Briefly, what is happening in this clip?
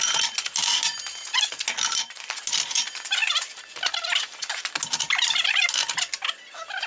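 Wavy steel disc blades and spool spacers being slid down and stacked onto a vertical gang shaft, clinking, scraping and rattling metal on metal in an irregular run of clanks.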